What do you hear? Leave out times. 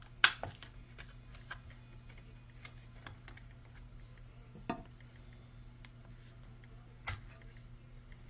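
Scattered sharp clicks and taps of a knife and a metal sardine tin being handled.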